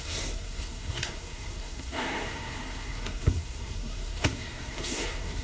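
Sharpie marker scratching across notepad paper in about four short strokes as written words are crossed out. The last stroke is the loudest.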